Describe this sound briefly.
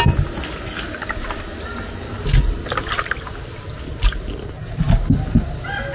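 Chickens clucking and a rooster crowing, with scattered sharp knocks.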